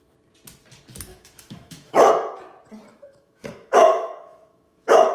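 A young silver Labrador barking: three loud single barks about a second apart, each trailing off with a short room echo, after a few faint clicks.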